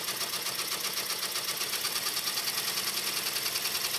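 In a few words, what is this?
steam engine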